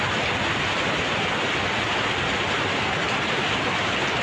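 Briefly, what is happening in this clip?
Heavy downpour: a steady, dense hiss of rain on a tiled roof and wet ground, with runoff streaming off the eaves.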